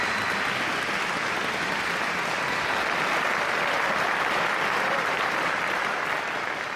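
Applause from a crowd, swelling a little about three seconds in and fading out near the end.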